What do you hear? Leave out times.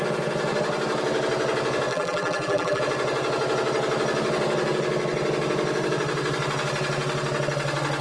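Air compressor of a ČSD class 451 electric multiple unit, switched on from the driver's desk. It cuts in suddenly and runs loud and steady with a fast mechanical rattle.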